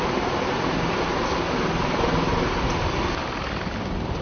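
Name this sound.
aircraft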